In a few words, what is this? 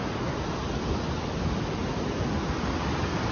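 waterfall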